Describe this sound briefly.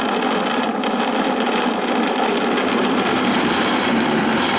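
Electric blender motor running at a steady speed, grinding soaked red beans and water into a slurry.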